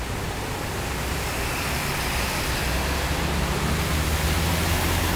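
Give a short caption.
Steady noise of freeway traffic driving through standing floodwater: tyres in the water and spray, with a low rumble that swells and fades a few times.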